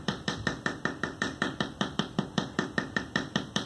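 Long wooden board used as a paddle lightly tapping a hollow, still-soft clay form in a quick, even rhythm of about five taps a second, compressing the clay to refine its rounded shape.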